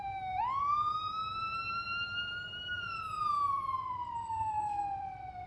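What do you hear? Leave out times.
Emergency vehicle siren wailing.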